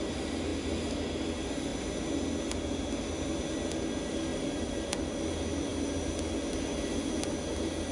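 TIG welding arc from a YesWelder Firstess MP200 in lift-TIG mode, running on 14-gauge steel: a steady hiss with a low hum underneath. A few faint ticks come through as filler rod is fed in.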